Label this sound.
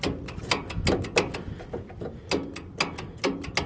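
starter solenoid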